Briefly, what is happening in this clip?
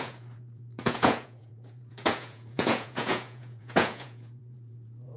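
Spinning ceiling fan blades repeatedly smacking a foil (Mylar) birthday balloon: sharp, crinkly slaps at irregular intervals, often several in quick succession, over a steady low hum.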